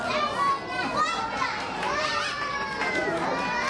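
Several children calling out and exclaiming over one another in reaction to a magic trick, with high voices rising and falling throughout.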